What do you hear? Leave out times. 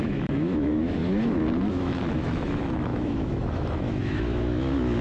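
Motocross bike engine revving hard, pitch climbing and dropping again and again as the rider works the throttle and gears through the track.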